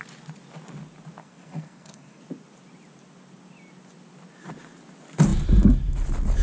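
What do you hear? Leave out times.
Ballistic gel blocks being handled and shifted on a folding table.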